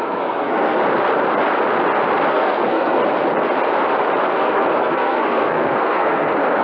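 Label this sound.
wind noise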